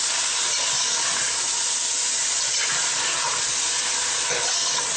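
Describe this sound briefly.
Pieces of goat meat sizzling and frying in hot oil in a stainless steel pot with a steady, even hiss, being stirred with a metal ladle that scrapes and ticks now and then. This is the bhuna stage, the meat being fried dry after its gravy was drained off.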